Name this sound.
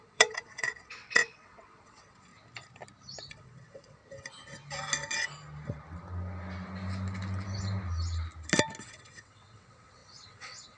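clinks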